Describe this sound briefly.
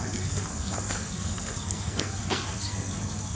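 Outdoor background of birds chirping in short, scattered calls over a steady high insect drone, with a few faint sharp clicks.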